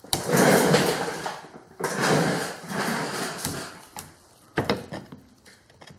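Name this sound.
collet chuck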